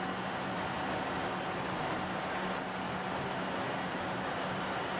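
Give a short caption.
Kanazawa Seaside Line 2000-series rubber-tyred automated guideway train running at speed, heard from inside the car: a steady rumble of tyres on the guideway with a low hum and higher steady whine tones from the drive.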